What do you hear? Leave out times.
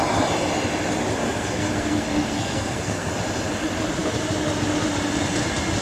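Ten-car ER9M electric multiple unit passing close by.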